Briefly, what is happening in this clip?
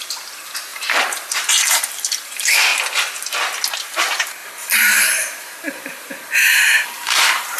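Pomeranians eating from their bowls: irregular crunching and clicks.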